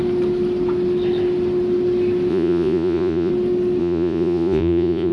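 A motor humming steadily at one pitch, with a few faint clicks.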